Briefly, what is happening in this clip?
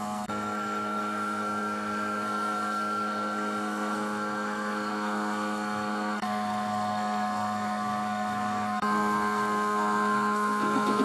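Compressed-air spray gun spraying finish, a faint hiss over a steady droning hum from the shop's air equipment.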